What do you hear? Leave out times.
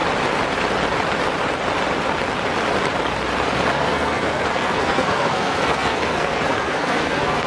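Heavy downpour: rain falling hard and steadily, an even dense hiss with no let-up.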